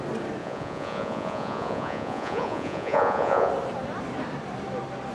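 A dog barking in short bursts, twice: once right at the start and again about three seconds in, over a steady murmur of voices.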